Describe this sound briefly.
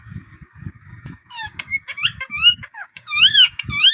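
Rose-ringed parakeet calling.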